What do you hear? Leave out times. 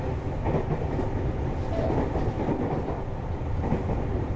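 Tobu 60000 series electric train running steadily between stations, heard from inside the car: a loud, continuous rumble of wheels on rail with a steady hum and the clatter of wheels over rail joints.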